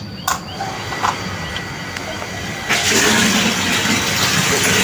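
A sharp click less than half a second in; then, about two and a half seconds in, an electric household water pump starts and runs with a steady rush of water, working again now that its faulty plug socket has been replaced.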